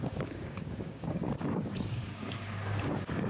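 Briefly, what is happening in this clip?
Wind buffeting the microphone over the steady low hum of outboard motors on bass boats.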